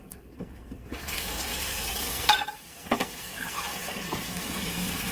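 Kitchen tap water running into the sink during hand dishwashing. The flow breaks off briefly twice, near the start and about two and a half seconds in, and a dish clinks with a short ring just before the second break.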